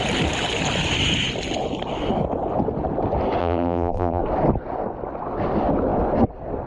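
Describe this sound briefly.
Water rushing and splashing against a surfboard and a camera at water level as the board moves through the sea, with wind buffeting the microphone.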